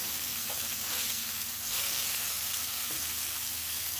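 Beef burger patties frying on a hot flat-top griddle just after being flipped, with a steady sizzle.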